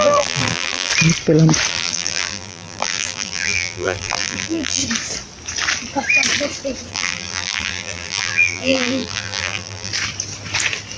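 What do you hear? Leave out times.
Footsteps crunching on a dry dirt-and-stone trail, irregular and fairly quiet, with faint low voices now and then.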